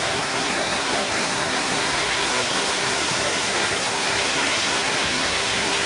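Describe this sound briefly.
Fast, muddy floodwater rushing and churning through a breached channel in a steady, unbroken wash of noise.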